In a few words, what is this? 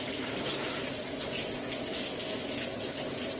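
shower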